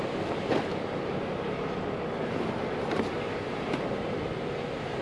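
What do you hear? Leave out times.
Heavy vinyl lumber tarp rustling and scraping as it is pulled and dragged across asphalt, over a steady mechanical hum, with a few sharp knocks.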